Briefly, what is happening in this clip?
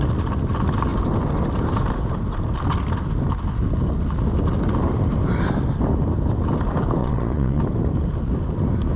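Mountain bike rolling downhill over a bumpy grass-and-dirt trail, its tyres and frame rattling, with heavy wind rumble on the camera microphone.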